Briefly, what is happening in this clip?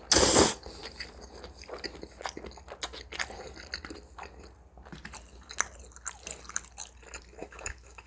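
A person eating spicy tomato-broth spaghetti: wet chewing and small mouth clicks throughout.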